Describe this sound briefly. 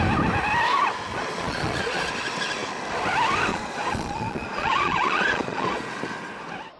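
Electric motors and gear trains of radio-controlled scale off-road trucks whining, rising and falling in pitch with the throttle in several spurts.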